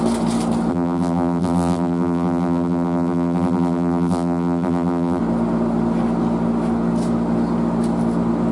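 A steady low hum throughout, with occasional faint scrapes and crinkles from hands working a wax-filled paper capacitor and its cardboard sleeve with a pocket knife over aluminium foil.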